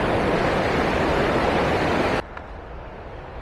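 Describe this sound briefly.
Fast white-water mountain stream rushing over boulders close by, a loud steady rush of water.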